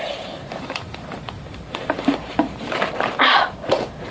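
Rummaging in a bag by hand: soft rustles and light clicks of the things inside being moved about, with one louder brief rustle about three and a half seconds in.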